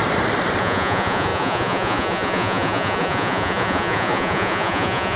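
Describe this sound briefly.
A small rocky stream cascading in white water over stones.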